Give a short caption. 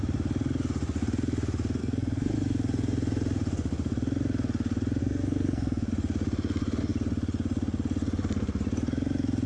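ATV engine running continuously under way, heard close from the rider's seat, its note rising and falling with the throttle.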